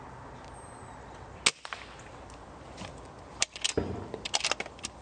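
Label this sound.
air rifle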